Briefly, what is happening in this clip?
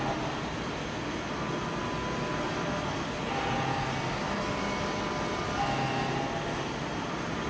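IBARMIA ZV 50/3000 vertical machining centre milling a metal part under flood coolant: a steady hiss and rumble of the cutter and coolant spray.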